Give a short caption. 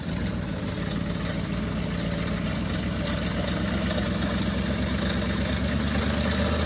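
Mechanical pecan tree shaker's engine running hard while its boom shakes the tree, with a rushing clatter of leaves, pecans and sticks coming down. The sound builds to a peak.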